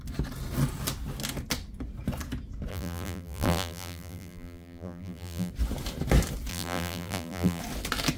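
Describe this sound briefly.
Packing tape on a cardboard box being cut with scissors and torn, and the box's cardboard flaps handled and pulled open: scattered scraping, tearing and crinkling, with two sharp knocks.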